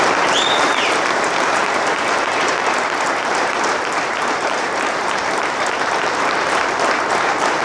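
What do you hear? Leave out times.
Audience applauding steadily, a dense patter of many hands clapping.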